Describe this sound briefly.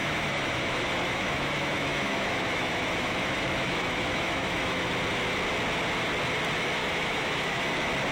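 Small drone's electric motors and propellers buzzing steadily, picked up loud and distorted by its own onboard camera, the pitch wavering a little as it flies.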